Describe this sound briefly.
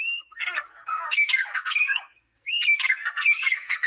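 Grey francolins calling: a fast, continuous run of harsh chattering notes with short rising whistled notes now and then.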